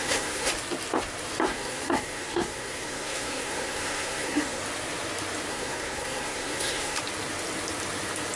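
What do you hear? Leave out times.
Diced peppers, onion and garlic sizzling steadily in olive oil in a frying pan, with a chef's knife chopping parsley on a plastic cutting board: a run of quick taps.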